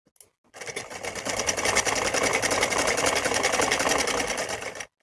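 Sewing machine running a line of stitching through fabric: a steady, evenly rhythmic run that starts about half a second in, builds up, and stops shortly before the end.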